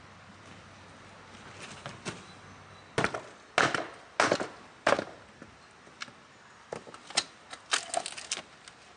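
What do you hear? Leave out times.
Weathered, rotting wooden raised-bed frame boards being pried and pulled apart.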